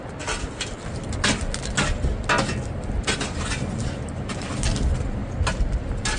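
Irregular light taps and clicks over a low rumble, with the sharpest pair about one and a half seconds in.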